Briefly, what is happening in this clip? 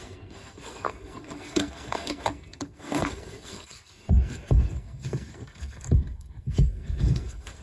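Hard plastic chainsaw handle housing being handled and worked onto the engine of a Farmertec MS660 clone kit saw: irregular knocks, clicks and scrapes of plastic parts against each other and the bench.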